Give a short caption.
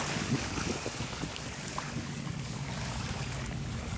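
Wind buffeting the microphone over the wash of sea water, with a faint, steady low engine hum from a passing vessel.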